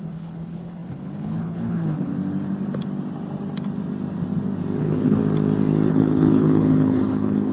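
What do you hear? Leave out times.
A motor vehicle engine running.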